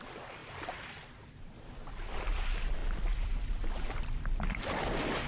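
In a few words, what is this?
wind and water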